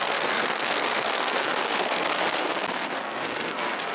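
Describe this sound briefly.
Steady rushing noise of wind and tyres on tarmac, picked up from a moving vehicle.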